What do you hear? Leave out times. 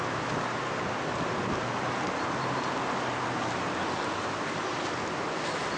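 Steady rushing of a fast-flowing river in flood, high, muddy water running past the banks.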